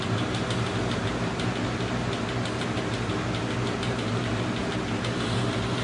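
A steady low machine hum, like a motor or fan running, with faint light ticks over it.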